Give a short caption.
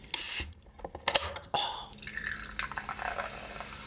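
A few sharp knocks and clatters.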